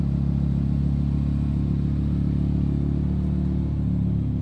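Lamborghini Huracán's V10 engine idling steadily while it warms up, its low even note changing slightly near the end.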